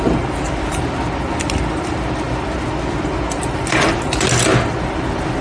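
A sharp click about three and a half seconds in, then a short cluster of clicks half a second later, against faint room tone: the plastic hand foiler being set down on a wooden tabletop.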